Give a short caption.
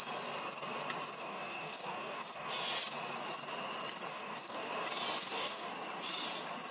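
Insects in a field.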